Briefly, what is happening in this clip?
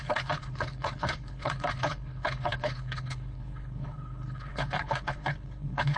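Blue tit pecking at the inside wall of its nest box.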